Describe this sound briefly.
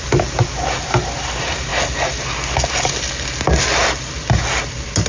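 Spinach wrap batter sizzling steadily in a frying pan.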